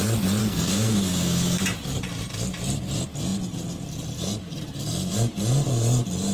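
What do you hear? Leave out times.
VL Commodore speedway stock car's engine running, with the throttle blipped again and again so the revs rise and fall in short bursts over a steady idle.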